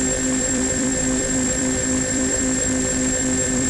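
Twin electric motors and propellers of a Multiplex Twinstar II model plane in flight, heard through its onboard FPV camera: a steady drone of several tones whose lowest hum pulses about five times a second, over a steady hiss.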